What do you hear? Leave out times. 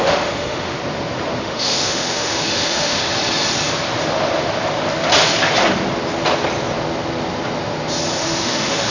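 McDonough band headrig and log carriage running, with a steady machinery hum.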